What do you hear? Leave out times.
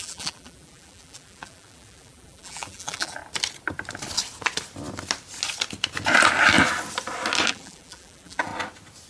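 Plastic Kinder Surprise toy capsule snapped open by hand with a few sharp clicks.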